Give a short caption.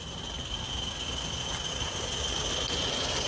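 Coal-fired Accucraft Ragleth live-steam garden-railway locomotive approaching and passing close.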